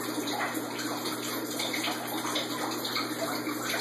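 Aquarium filtration running: a steady rush of moving water with many small irregular splashes and trickles.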